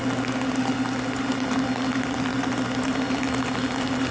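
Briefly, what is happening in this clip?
Steady rain falling, with many small drips ticking, over a constant low hum.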